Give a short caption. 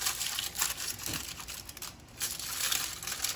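Aluminium foil being folded and crimped by hand, crinkling in irregular spells with short pauses.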